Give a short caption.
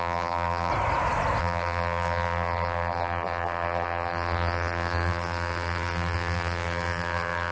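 Airbus A320-211's CFM56 jet engines running near idle during the landing rollout, a steady jet noise with a faint held whine, slowly easing in level as the airliner slows and moves away.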